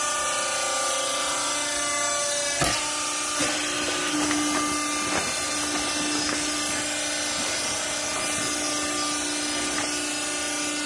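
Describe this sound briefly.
Hydraulic clothing baler's power unit running, its electric motor and pump humming steadily with a held tone.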